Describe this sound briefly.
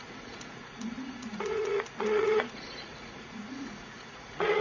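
British telephone ringing tone, the double 'ring-ring' a caller hears while the other phone rings, played through an iPhone's loudspeaker on an outgoing mobile call.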